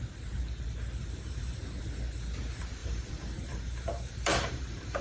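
A few small clicks over a quiet, steady low hum, the sharpest about four seconds in, as the knob of a bench power supply is turned up.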